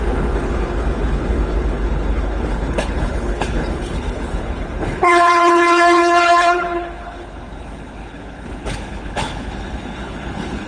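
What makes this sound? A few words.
train horn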